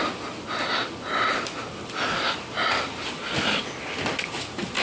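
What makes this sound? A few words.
breathing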